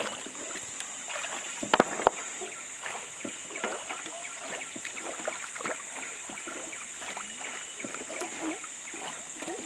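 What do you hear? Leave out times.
River water sloshing and splashing around a wooden dugout canoe and a man wading in the shallows.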